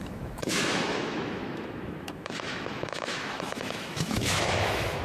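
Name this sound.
fireworks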